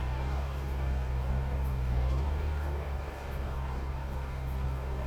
Rheinfelden, Park in the northern city limits - forest works near the A98 construction site
clearing works in the forest. tractor equipped with garbing module, moving cut-down trees on a trailer and pulling out tangled bushes. further in the distance sounds of a bigger machinery working on a patch of expressway - the A98. this part of the express way will cut off two villages (Minseln and Krasau) from each other and it's a point of concern for the inhabitants as they want to keep in direct contact. As far as I know there are talks about a tunnel but not much is being decided on.
Rheinfelden, Germany, 9 September, 15:27